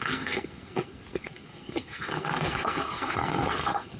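Paper pages of a picture book rustling as they are handled and turned, with a light tap a little before three seconds in.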